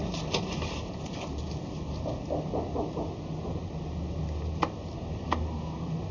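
Scattered light clicks and scuffling of puppies playing and mouthing at a broom on a concrete floor, with two sharper clicks near the end, over a steady low hum.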